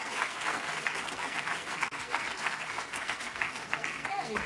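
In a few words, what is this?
audience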